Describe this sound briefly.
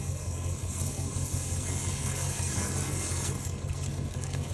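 1935 Ford flathead V8 running steadily while driving the fire truck's front-mounted water pump, with water spraying and splashing from the pump fittings and hose outlets.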